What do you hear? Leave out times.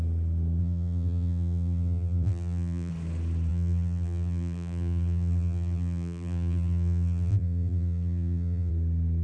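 Cabin drone of the Antonov An-24RV's twin turboprops in flight, a deep steady propeller hum with higher overtones.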